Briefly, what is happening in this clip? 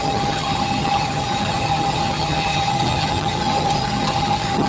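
Steady machine noise in an aircraft cockpit.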